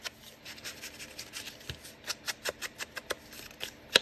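Ink blending tool dabbed and brushed along the edges of a paper card: a quick, irregular series of light taps and scratches, with a sharper tap near the end.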